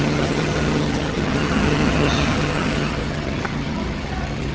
Rua da Barroca, Lissabon, Portugali - Garbage truck in Bairro Alto
Garbage truck shattering glass in Bairro Alto.